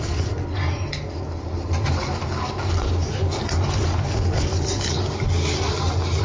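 Eating noises at a table: faint rubbing and small clicks of fingers and utensils on plates as chicken feet are picked apart, with one sharp click about three and a half seconds in, over a low steady hum.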